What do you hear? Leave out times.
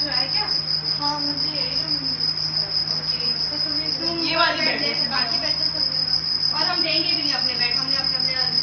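Indistinct women's voices talking, with a steady high-pitched whine or insect-like trill running underneath.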